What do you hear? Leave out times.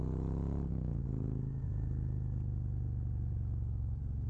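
Harley-Davidson Road Glide's Milwaukee-Eight V-twin engine under way.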